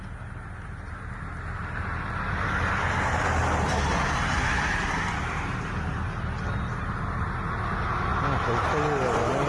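A car passing by on the road, its noise swelling to the loudest point about three and a half seconds in and fading, then building again near the end.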